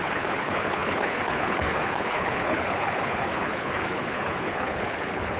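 Arena crowd applauding, with sharp clicks about three a second standing out over the first couple of seconds; the applause slowly dies down.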